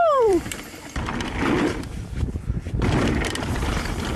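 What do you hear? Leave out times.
Mountain bike ridden fast down a dry, rocky dirt trail: steady wind on the camera microphone with tyre rumble and rattling over rocks and roots.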